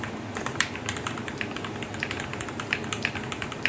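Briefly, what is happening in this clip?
Continuous fast typing on a 60% custom mechanical keyboard: lubed JWK (Jwick) Yellow linear switches on a brass plate in a Kbdfans anodized aluminium case, with Cherry-profile keycaps. A dense, steady run of keystroke clacks.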